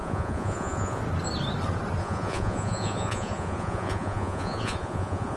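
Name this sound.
footsteps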